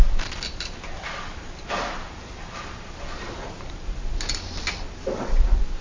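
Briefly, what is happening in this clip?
Hands working on a metal pump head as its bolts are set in.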